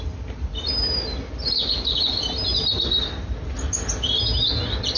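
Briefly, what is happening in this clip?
Small songbird in the garden trees singing: a few short high chirps.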